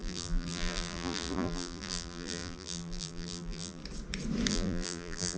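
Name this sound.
razor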